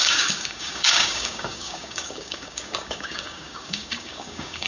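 Almost quiet, with one sharp click about a second in and faint scattered small clicks and handling noises after it.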